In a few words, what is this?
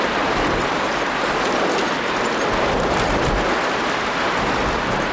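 noise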